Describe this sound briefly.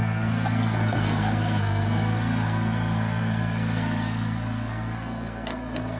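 Diesel engines of a Caterpillar E70B tracked excavator and a farm tractor running steadily while the excavator digs and loads soil into the tractor's trolley.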